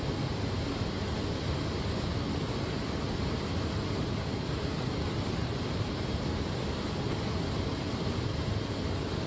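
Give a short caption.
Steady rushing air noise of a robotic car-body paint booth, with no distinct knocks or changes.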